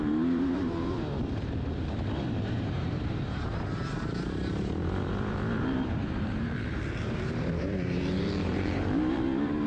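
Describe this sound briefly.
Motocross bike engines revving up and dropping off again and again, their pitch climbing and falling in repeated sweeps.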